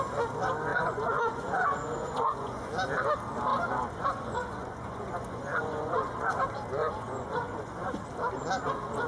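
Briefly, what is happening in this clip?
A group of Canada geese honking.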